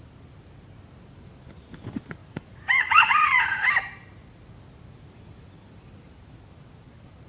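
Red junglefowl rooster crowing once, a short crow of about a second, preceded by a few soft thumps. A steady high chirring of insects runs underneath.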